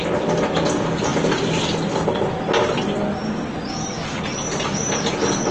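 Coconut milk trickling and splashing into a basin as blended coconut pulp is squeezed by hand, with wet squelching and small clicks. A bird chirps a few times in short repeated calls about three and a half seconds in.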